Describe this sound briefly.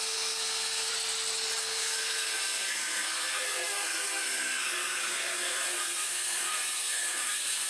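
Handheld electric tile cutter with a diamond blade cutting through a ceramic floor tile, running steadily with its whine dipping and rising in pitch as the blade is pushed along the cut. Water is poured onto the cut as it goes.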